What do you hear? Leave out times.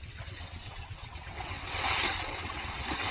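Wind buffeting the microphone.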